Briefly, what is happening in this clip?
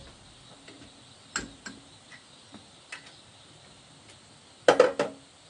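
Metal tools clicking, knocking and clanking on a small tractor engine as it is worked on with a wrench, in irregular single strikes.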